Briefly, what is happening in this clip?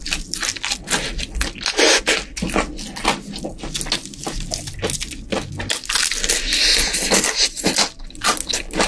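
Biting and chewing crispy-skinned fried chicken.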